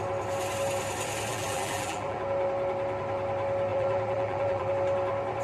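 Wood lathe running with a steady hum while a hand-held turning chisel scrapes into a large spinning wooden cylinder, cutting a groove near one end. The higher, scratchy part of the cutting noise thins out from about one and a half seconds in and comes back near the end.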